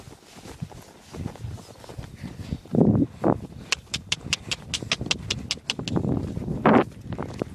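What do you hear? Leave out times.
A horse's hoofbeats and tack as it is ridden across grass.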